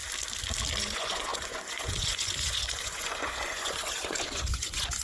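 Water running from an outdoor hose and splashing into a plastic bucket in a steady gush, with gusts of wind rumbling on the microphone.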